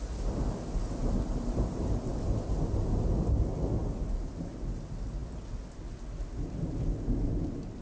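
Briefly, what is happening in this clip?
Thunderstorm: steady rain hissing, with thunder rolling in several long low rumbles that swell and fade.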